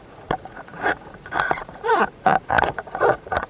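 Underwater handling noise: a string of knocks, clicks and short squeaky scrapes as the spear shaft holding two speared sharpsnout seabream is gripped and handled. The sharpest knock comes about two and a half seconds in.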